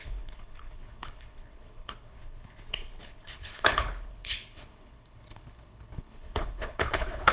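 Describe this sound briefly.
Small screwdriver turning case fan screws through a metal case into a plastic fan frame, the screws cutting their own threads into the plastic. Scattered clicks and knocks, with several longer scraping turns as each screw is driven in.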